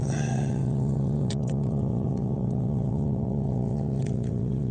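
A small boat motor drones steadily at constant speed. A brief higher whir comes about half a second in, and a few sharp clicks follow.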